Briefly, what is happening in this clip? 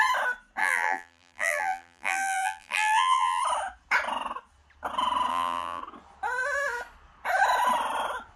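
French Bulldog puppy howling and yelping over and over.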